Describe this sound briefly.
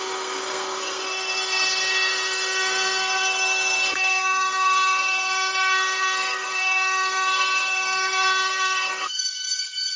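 CNC milling spindle with a small engraving cutter cutting brass, giving a steady high-pitched whine of several held tones over a cutting hiss.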